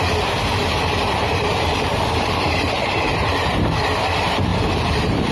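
Howrah Duronto Express passenger coaches passing close by at speed: a loud, steady rush of wheels on rail and moving air.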